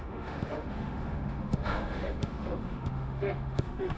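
Players' voices calling on a football training pitch, with a few sharp ball kicks.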